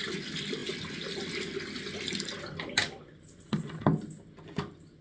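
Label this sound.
handling noise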